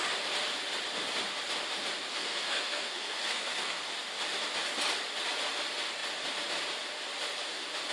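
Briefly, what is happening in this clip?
Steady mechanical running noise of an automatic carton palletizing line: a robot palletizer and roller conveyors.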